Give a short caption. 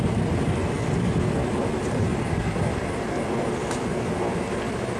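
Continuous low outdoor rumble of background noise.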